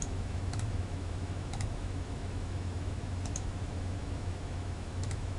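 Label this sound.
computer mouse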